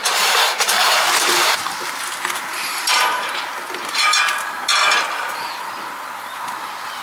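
Rustling, rubbing handling noise, then a few short metallic clinks and rattles as a metal heat-powered stove fan is set onto the top of a kerosene heater.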